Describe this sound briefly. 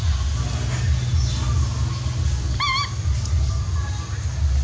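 Baby macaque crying.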